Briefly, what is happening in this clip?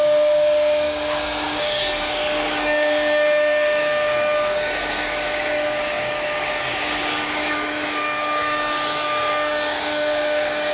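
CNC router spindle carving wood: a steady high whine over the hiss of the bit cutting, with a lower tone that comes and goes.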